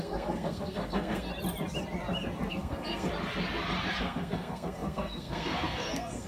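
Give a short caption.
Indistinct conversation of several people talking at once, voices overlapping with no clear words.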